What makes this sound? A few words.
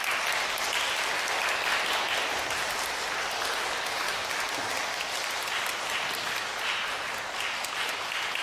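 applause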